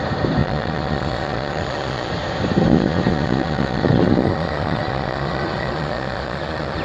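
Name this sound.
diesel locomotive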